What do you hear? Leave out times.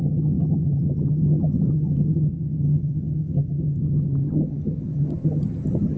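Underwater bubbling and rushing water rumbling against the camera housing.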